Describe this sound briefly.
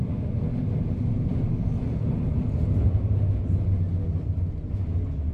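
Historic electric tram running, heard from inside the car.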